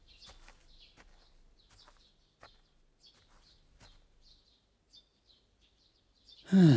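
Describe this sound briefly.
Small birds chirping here and there, short high calls at a low level.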